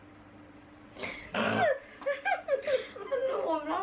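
Laughter: a sudden breathy burst about a second in, then high-pitched giggling that rises and falls in pitch.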